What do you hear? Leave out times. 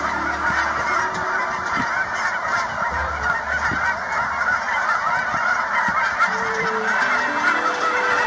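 A large flock of Canada geese honking, a dense, unbroken chorus of many overlapping calls.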